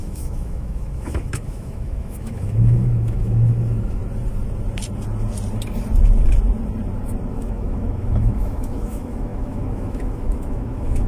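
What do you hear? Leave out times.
Steady low rumble of a car being driven, heard from inside the cabin, with a few light clicks and a couple of brief low thumps.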